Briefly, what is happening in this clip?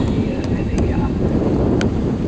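Wind rumbling on the microphone.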